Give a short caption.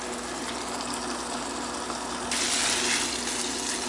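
Ground beef with tomato sauce and peppers sizzling steadily in a nonstick frying pan.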